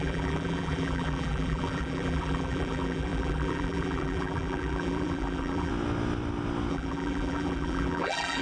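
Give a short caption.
A Honda CBR150R's single-cylinder engine pulls steadily under throttle, its pitch slowly rising.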